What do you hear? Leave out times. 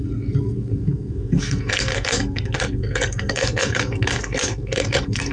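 ShengShou 3x3 speed cube turned fast by hand during a timed solve.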